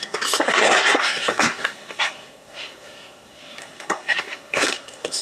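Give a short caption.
Close-up rustling and crinkling of packaging being handled, in irregular bursts with a few sharp clicks.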